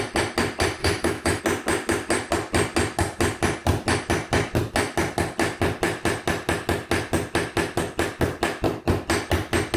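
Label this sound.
hammer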